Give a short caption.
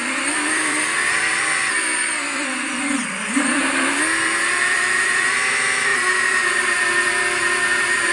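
FPV quadcopter's electric motors and propellers whining, heard from the drone itself.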